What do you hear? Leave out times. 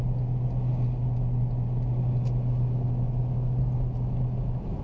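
Mercedes C300's V6 with a Magnaflow X-pipe and mufflers droning through the cabin while cruising, over road noise.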